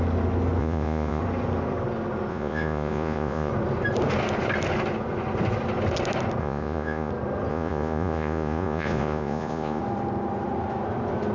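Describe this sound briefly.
Double-decker bus in motion, heard from inside: a steady engine and road drone with the bodywork and fittings rattling, and sharp knocks.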